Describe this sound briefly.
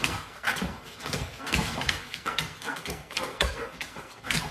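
Two golden retrievers play-wrestling on a hardwood floor: a rapid, irregular clatter of paws and claws scrabbling and thumping on the wood, mixed with the dogs' own vocal noises.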